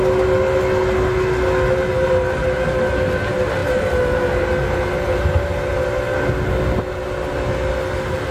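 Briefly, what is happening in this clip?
ROPA Maus sugar beet cleaner-loader running steadily as it picks up and cleans beets, a steady whine over a low rumble.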